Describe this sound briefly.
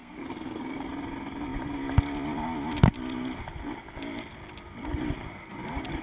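Vintage motocross bike's engine heard from a handlebar-mounted camera, revving up and falling back again and again as the throttle opens and closes. Several sharp knocks cut in along the way.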